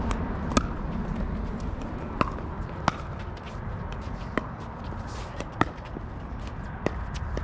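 Pickleball rally: the sharp pop of paddles hitting a plastic ball, about a dozen hits at irregular intervals, some louder and some fainter, over a low steady rumble.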